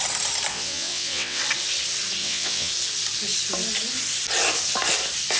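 Steady sizzling hiss of food frying in a pan, with a few sharp knocks of a knife on a cutting board.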